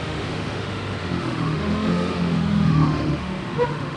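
Steady road traffic noise, with a motor vehicle engine growing louder and changing pitch as it passes about one and a half to two and a half seconds in.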